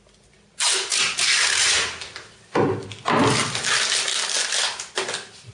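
Protective plastic film being peeled off the front of an acrylic block: loud crackling in two long pulls, the first about a second in and the second starting near the middle and tailing off near the end.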